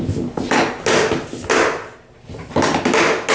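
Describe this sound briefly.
Pelican 1750 hard case being shut.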